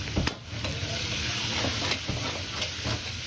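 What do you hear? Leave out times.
Mutton pieces sizzling in hot oil in a steel karahi while a metal spatula stirs and turns them, with frequent clinks and scrapes of the spatula against the pan.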